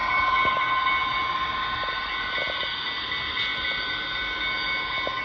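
Diesel engine sound from the DCC sound decoder of an HO scale Athearn Genesis SD70 model locomotive, played through its small onboard speaker as the model runs: a steady drone with little bass, with a few faint clicks.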